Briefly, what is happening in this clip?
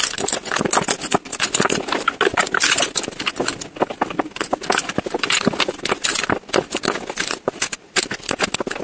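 Plastic LEGO bricks clicking and clattering, many small irregular clicks as hands pick through a pile of loose pieces and press them onto the model.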